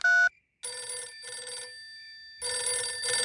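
Three quick push-button phone keypad beeps, each a pair of steady tones, as a number is finished being dialled. Then a telephone bell rings: two short bursts, then a longer, louder one.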